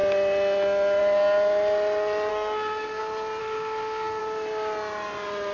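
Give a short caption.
Electric radio-controlled model airplane's Astro Electric motor and propeller whining on a low pass. The pitch rises slowly.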